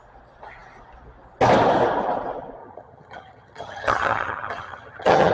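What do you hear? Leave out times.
Hockey pucks being shot and striking hard in an ice arena.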